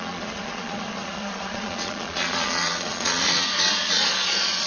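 Spindle moulder running with a steady hum. About two seconds in, its cutter starts biting into a wooden board fed against it, adding a loud hissing cutting noise.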